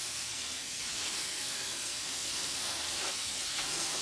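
Compressed-air gravity-feed spray gun hissing steadily while spraying a coat of clear.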